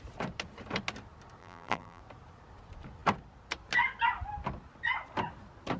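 Jeep Wrangler JL's plastic grille being pressed back into place on the front of the Jeep: a series of irregular sharp clicks and knocks as the plastic seats and bumps against the body.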